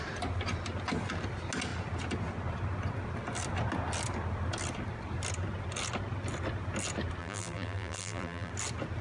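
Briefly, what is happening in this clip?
Small ratchet clicking in repeated short runs as a 10 mm bolt holding a seat belt retractor is turned out, over a steady low hum.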